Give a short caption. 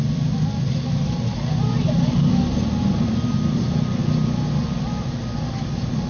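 A steady low background rumble, like a motor running, under a few faint clicks and taps of the tablet being handled.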